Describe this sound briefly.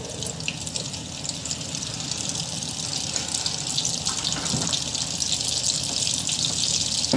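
Butter melting in hot oil in a frying pan, sizzling and crackling more and more as the fat heats up and begins to foam.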